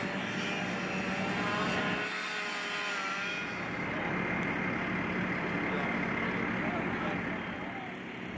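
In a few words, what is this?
fire truck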